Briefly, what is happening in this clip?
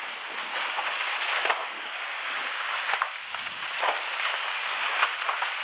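Lava lake surface bubbling and spattering: a dense, steady hiss full of sharp crackles and pops as gas bursts through the molten lava.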